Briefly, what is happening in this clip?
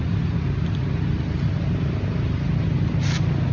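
Steady low rumble of outdoor background noise.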